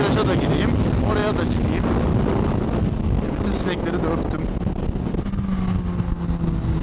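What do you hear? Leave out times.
Suzuki GSX-S1000's inline-four engine running under way at road speed, mixed with heavy wind rush on the microphone.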